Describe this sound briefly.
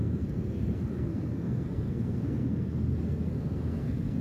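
Steady low rumble of a car ferry under way, its engines driving the propellers that churn up the wake.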